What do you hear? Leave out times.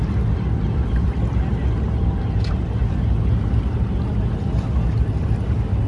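Steady low rumble of a large vessel's engines running at slow manoeuvring speed, with a few faint clicks.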